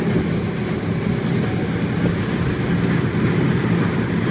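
John Deere 9660 STS combine harvesting corn with its 608C corn head, its six-cylinder diesel running together with a John Deere 7215R tractor pulling a grain cart alongside: a steady low drone of farm machinery.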